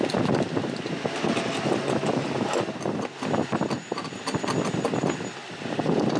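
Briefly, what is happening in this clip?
Hand cleaning of rusty water-pump parts: rubbing, scraping and frequent small clicks of a tool on metal, over a steady, uneven rushing noise.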